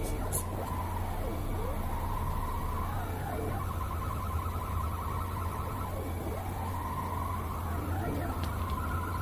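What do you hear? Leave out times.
A pen plotter's two NEMA 17 stepper motors whining as they drive the pen carriage. The pitch holds steady on straight runs and slides down and back up as the pen traces the rounded corners.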